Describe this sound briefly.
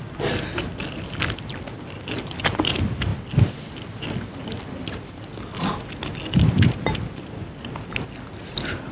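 Close-miked mouth sounds of eating fried instant noodles.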